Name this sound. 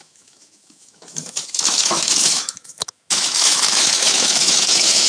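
plastic wrapping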